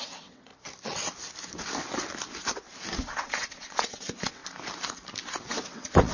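Wrapper crinkling and tearing as hands work at it, a dense run of irregular crackles and rips. A dull thump about six seconds in is the loudest sound.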